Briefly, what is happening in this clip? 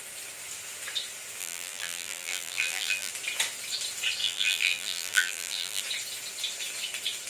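Battered enoki mushrooms sizzling and crackling in hot oil in a stainless steel wok.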